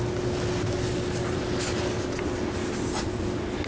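Soft scratchy rustling as a hand strokes a puppy and the puppies shift on blanket bedding, with a few faint clicks and a sharper click near the end, over a steady low hum.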